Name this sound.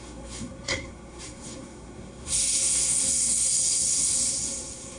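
pan and utensil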